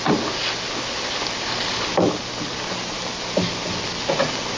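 A few soft, short knocks, the loudest about two seconds in, over the steady low hum and hiss of an old television soundtrack.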